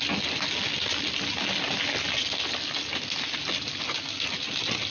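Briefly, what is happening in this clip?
Pot of hot water bubbling and hissing with dry fish crackers soaking in it to soften.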